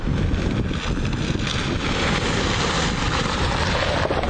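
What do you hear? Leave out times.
Wind buffeting the microphone over the steady rush of a shallow river.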